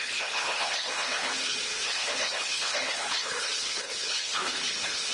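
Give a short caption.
A steady hiss with faint humming tones beneath it and a few light ticks and taps.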